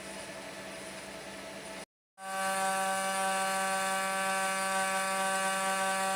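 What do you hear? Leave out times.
CNC milling spindle running while its bit cuts a flat sheet, a steady machine whine made of several even tones.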